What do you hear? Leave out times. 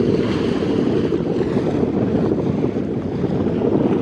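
Strong wind buffeting the microphone in a steady low rumble, over choppy sea water lapping.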